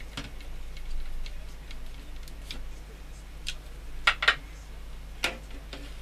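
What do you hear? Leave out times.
Scattered small clicks and ticks of a femtocell's white plastic casing being handled and fitted back together, with a small screwdriver working in the case, over a low steady hum.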